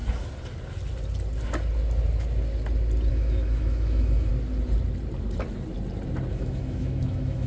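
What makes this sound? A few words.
water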